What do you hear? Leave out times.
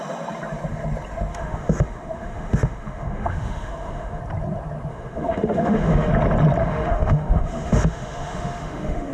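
Scuba diver's exhaled bubbles from a regulator, heard underwater through the camera housing.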